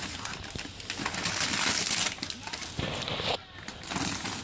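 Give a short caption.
Wrapping paper crinkling and tearing in irregular pulls as a toddler tugs at a gift-wrapped present.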